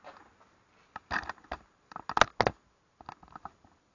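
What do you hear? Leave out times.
Scattered sharp knocks, taps and clicks of handling.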